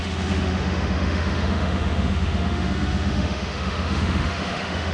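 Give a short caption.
KiwiRail DL class diesel-electric locomotive working under load as it pulls a container train away, with a steady low engine drone mixed with the rumble of container wagons rolling past.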